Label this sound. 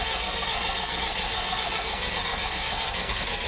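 tractor engine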